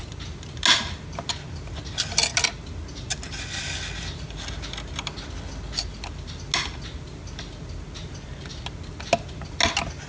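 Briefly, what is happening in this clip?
A small metal pick and fingers working at the tight weight chains of a cuckoo clock to prise the links open: scattered sharp metallic clicks, about a dozen at uneven intervals.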